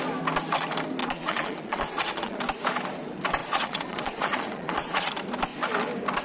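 Handloom clattering as cloth is woven: rapid, irregular wooden knocks and clicks from the loom's moving parts.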